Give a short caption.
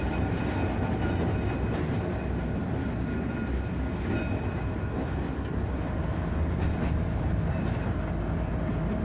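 Blackpool tram no. 715 running along its track, heard from inside the passenger saloon: a steady rumble of wheels on rail with a faint high whine running through it.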